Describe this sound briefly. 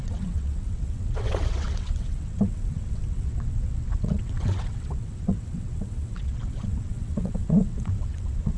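Kayak-mounted action camera picking up a steady low wind rumble, with scattered knocks and bumps on the kayak while a hooked redfish is fought on a fly rod and netted. A few short hissing bursts.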